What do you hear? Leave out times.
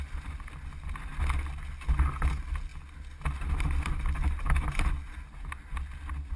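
Mountain bike riding fast down a rocky dirt trail, heard from a camera on the bike or rider: a heavy, uneven rumble of wind on the microphone mixed with tyres on dirt and stones and the rattle of the bike.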